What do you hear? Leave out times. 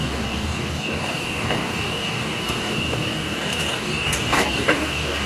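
Powered plate rolling machine running steadily with a constant high whine over a low hum as its steel rollers bend a sheet of steel into a tube.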